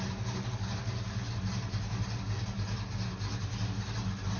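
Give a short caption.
Small-block Chevrolet V8 on a bare rolling chassis, exhausting through tube headers, idling steadily.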